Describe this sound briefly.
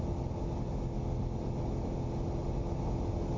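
Piper Arrow II (PA-28R-200) in flight, its four-cylinder Lycoming engine and propeller droning steadily.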